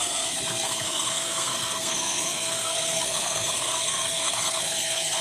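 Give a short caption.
Steady buzzing hum from sound-equipped HO scale model GE Dash 9-44CW locomotives: the diesel engine sound of their ESU LokSound decoders, played through small onboard speakers.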